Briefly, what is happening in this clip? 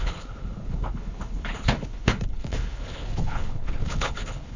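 Boots and gloved hands scuffing, knocking and scraping on rock and old steel step rungs as a person climbs down a narrow rock-cut shaft and back up: about a dozen sharp knocks and scrapes over a steady low rumble.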